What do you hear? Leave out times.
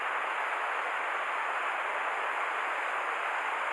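A mountain stream running over rocks: a steady, even rush of water that holds unchanged throughout.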